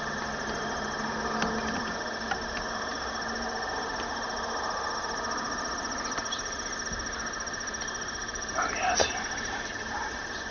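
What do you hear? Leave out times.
Insects calling steadily in an evening field, a constant high trill on two pitches, with a few soft clicks and knocks scattered through.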